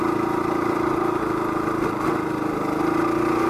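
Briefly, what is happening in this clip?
Kawasaki KLR 650's single-cylinder engine through a Supertrapp exhaust, riding along a rough dirt trail, the engine note rising and easing off several times as the throttle changes.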